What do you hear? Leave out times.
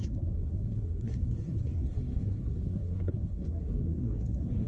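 Wind buffeting an action camera's microphone: a loud, steady low rumble.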